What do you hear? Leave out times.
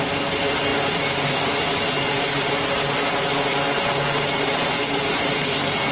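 Grumman E-2C Hawkeye's twin Allison T56 turboprop engines running with propellers turning, a steady drone with a high turbine whine.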